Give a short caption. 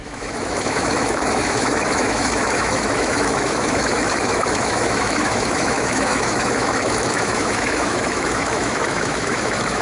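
Small artificial waterfall splashing into a rock pool.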